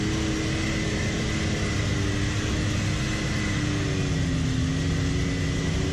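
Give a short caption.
Can-Am Maverick X3 turbo side-by-side's engine running steadily at cruising revs, heard from inside the cab.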